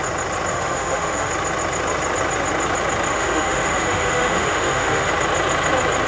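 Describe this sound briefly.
A patrol car's engine idling steadily, with a thin high whine running over it.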